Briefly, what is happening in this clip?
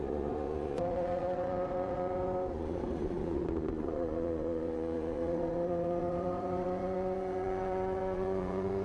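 Sport motorcycle engine running under way, heard from the rider's seat.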